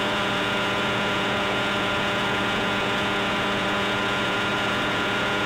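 Model airplane's engine and propeller running steadily at constant speed, loud and close to the onboard microphone.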